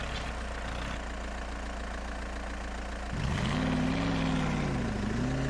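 Engine sound of a heavy vehicle idling steadily, then revving up and falling back twice from about three seconds in.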